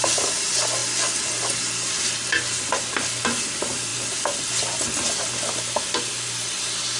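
Diced charque, tomato, garlic and onion sizzling in oil in a metal pot, browning. A wooden spoon stirs through it, scraping and ticking sharply on the pot bottom now and then.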